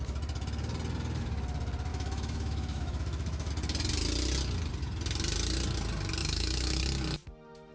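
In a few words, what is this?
boat engine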